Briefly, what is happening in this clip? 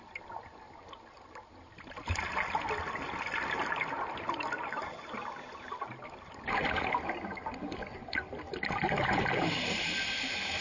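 Scuba regulator breathing heard underwater.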